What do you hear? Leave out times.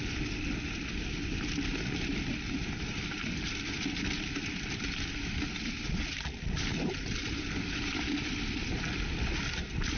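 Mountain bike riding down a dirt singletrack: tyres crunching and rumbling over the trail with the bike rattling, and several sharp knocks as it goes over drop-offs.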